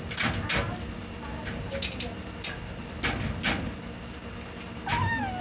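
Crickets chirping steadily in a high, rapid pulse, with several sharp clicks and rattles in the first half as a cat paws at a wire-mesh metal gate. A short falling meow about five seconds in.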